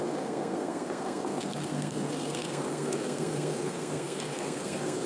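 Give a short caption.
Model railway trains running on the track.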